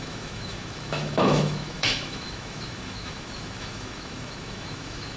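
Two sharp clinks about one and a half seconds in, two-thirds of a second apart, each ringing briefly: a glass cooking lid being set down after being lifted off the pan. Otherwise faint room tone.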